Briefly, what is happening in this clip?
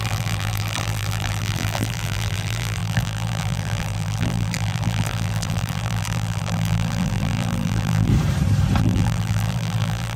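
Beef and broccoli stir-frying in a frying pan: sizzling.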